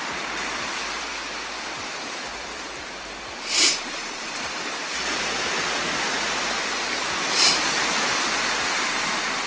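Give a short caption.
Sea surf washing onto a sand beach.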